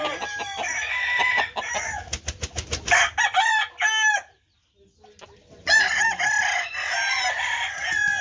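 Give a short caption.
Roosters crowing over and over, in a run of separate bouts with short breaks between them.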